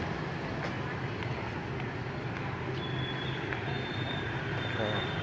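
City street traffic: a steady hum of motorbike and car engines passing on the road, with a faint thin high whine joining about halfway through.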